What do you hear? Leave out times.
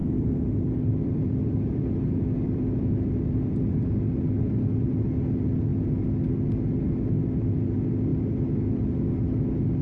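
Steady cabin noise inside an Airbus A330 climbing after takeoff, heard from a seat over the wing: the turbofan engines' constant drone and steady hum over the rush of air.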